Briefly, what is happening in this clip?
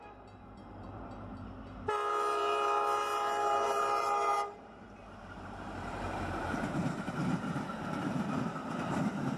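Metra commuter train's air horn sounding the grade-crossing signal, long, long, short, long, as it approaches the crossing, over the faint steady ringing of the crossing bells.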